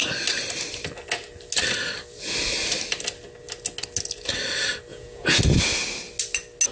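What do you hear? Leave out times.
Irregular clicks, taps and rattles of parts and hand tools being handled while the motorcycle's top end is put back together.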